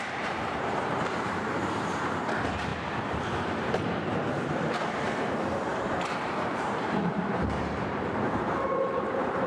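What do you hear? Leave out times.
Ice hockey play in an indoor rink: a steady, loud scraping of skates on the ice, with scattered sharp clacks of sticks and puck and a few brief calls.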